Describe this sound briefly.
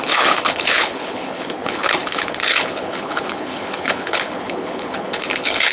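Padded camera-bag dividers and gear being rearranged by hand: nylon fabric rustling and scraping.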